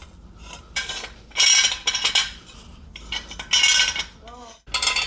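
Metal clanking and clinking from a steel floor jack and jack stand being set under a car: about five separate clatters, the loudest about one and a half and three and a half seconds in.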